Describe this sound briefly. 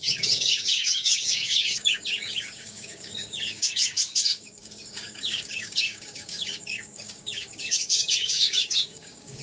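Budgerigars chattering and chirping rapidly.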